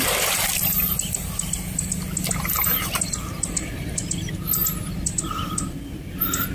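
Water splashing briefly at first, then faint trickling and dripping, with many short, high-pitched chirps repeating throughout.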